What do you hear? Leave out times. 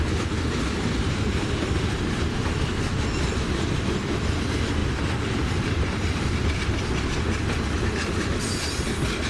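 Freight cars, including bulkhead flatcars loaded with pulpwood logs, rolling steadily past, the steel wheels running on the rails.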